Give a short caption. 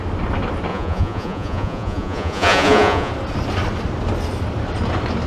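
Diesel excavators running steadily at a demolition site, with scattered clanks and knocks of machinery and debris.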